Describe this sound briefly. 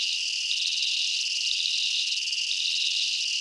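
Steady chorus of insects: a continuous high, shrill trill with a regular pulsing layer just above it, unchanging throughout.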